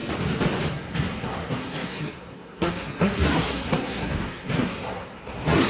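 Boxing gloves thudding at irregular intervals as punches land during sparring, with the hardest blow near the end.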